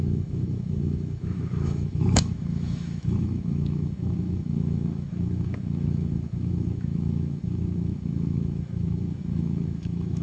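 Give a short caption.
Cats purring steadily: a tabby mother cat nursing her litter of kittens.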